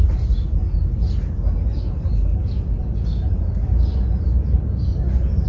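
A steady low rumble of background noise, with faint short high chirps, like small birds, scattered through it.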